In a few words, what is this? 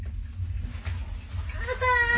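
child voice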